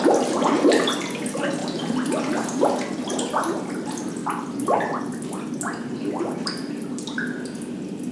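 Air bubbles gurgling and popping up through the water of a hydrostatic weighing tank as a man breathes out fully while submerged: many short bubbling blips, dense at first and thinning out toward the end.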